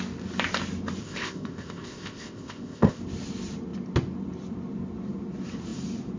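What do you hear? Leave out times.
Large sheets of paper being handled and folded on a tabletop: intermittent rustling and crinkling with scattered light taps, over a steady low hum.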